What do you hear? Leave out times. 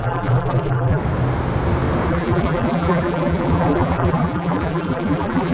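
A car driving along a city street: steady engine hum and road noise.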